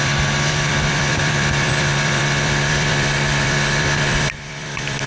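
Small boat's outboard motor running steadily, then stopping abruptly with a click about three-quarters of the way in, followed by a few sharp clicks and knocks.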